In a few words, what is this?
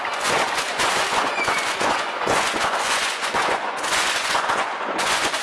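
fireworks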